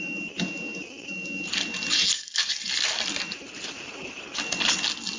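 Foil trading-card pack wrapper crinkling and tearing as a hockey card pack is opened by hand, in several short crackly bursts about two seconds in, around three seconds, and again near the end.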